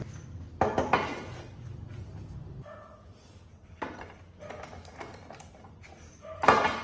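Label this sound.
sanding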